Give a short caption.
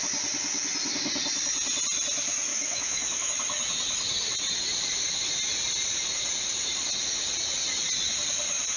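Primax 40-pés belt-driven piston air compressor with a 10 hp three-phase electric motor running steadily under power, with a constant high-pitched whine over the machine noise. It is running properly.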